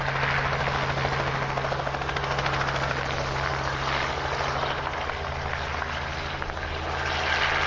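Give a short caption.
Robinson R44 Raven II helicopter lifting off and flying away low: its six-cylinder Lycoming piston engine and main rotor make a steady drone with a rapid blade chop.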